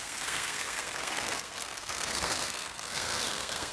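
Clear plastic bags crinkling and rustling as they are pulled up and off two wooden tower loudspeakers.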